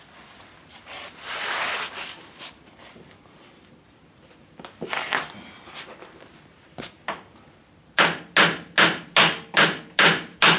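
Hammer striking the steel pivot pin of a Case 580D backhoe's swing cylinder to drive it out: about ten rapid, evenly spaced ringing metal blows in the second half, after some scattered knocks and handling clatter.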